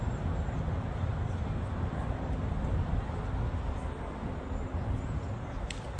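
Steady low outdoor rumble. A few sharp taps start near the end.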